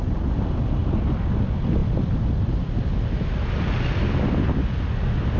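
Wind buffeting the microphone of a camera on a moving car, a steady low rumble, with a brief hiss swelling and fading about three and a half seconds in.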